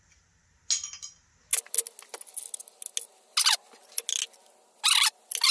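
Sharp metallic clinks and scrapes of a tool and loose metal parts as a connecting rod's bearing shells are worked out of the bottom end of a Nissan VQ35DE V6. There is a single clink about a second in, then a quick irregular run of clinks and scrapes from about two seconds in.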